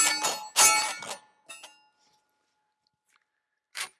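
Two 12-gauge shotgun blasts from a Dickinson Commando pump-action firing Remington Double-Up buckshot, about a second apart, each trailing off with a ringing. A short, quieter sound follows near the end.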